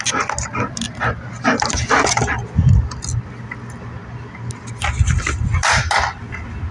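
Cane corso panting in several short bursts of breath.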